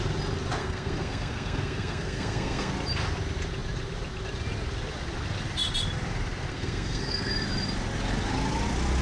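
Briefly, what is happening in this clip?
Motorcycle engine running as the bike rides through town traffic.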